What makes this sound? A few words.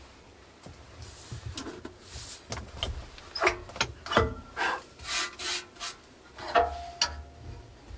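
stovepipe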